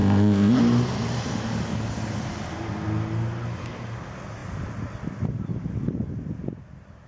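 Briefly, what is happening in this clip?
Wind buffeting the microphone.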